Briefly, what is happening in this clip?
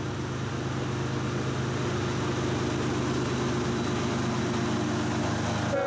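GE ES44AC diesel-electric locomotives hauling a long double-stack intermodal train approach and pass.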